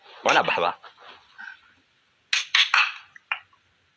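Speech from a video call: a short spoken burst in the first second, then a few brief, sharp vocal sounds about two and a half seconds in, with low call-line background between.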